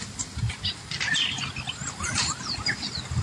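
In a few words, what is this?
birds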